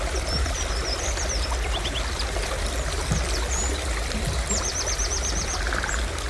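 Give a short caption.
Steady rush of water with a low rumble underneath, overlaid by scattered short bird chirps and calls.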